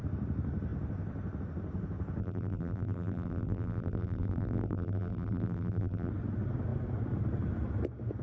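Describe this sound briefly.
Tandem-rotor firefighting helicopter flying low overhead: a loud, steady, fast-pulsing rotor chop with engine rumble.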